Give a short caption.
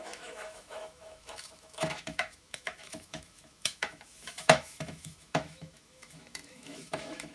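Handling noises of a plastic ruler and a flat PCI Express power-supply cable being moved and laid out on a wooden desk: scattered clicks, taps and light scraping.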